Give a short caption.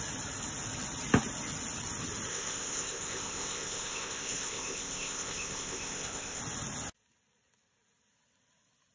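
Prime rib steak searing on a hot grill pan over a portable gas stove: steady loud sizzling.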